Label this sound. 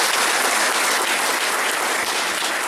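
applause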